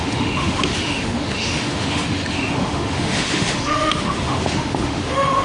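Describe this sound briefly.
Chickens clucking in short scattered calls over a steady background hum, with a few sharp clicks.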